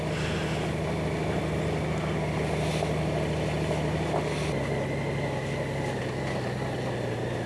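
Honda Gold Wing's flat-six engine running at low speed, a steady low hum that drops slightly in pitch about four and a half seconds in.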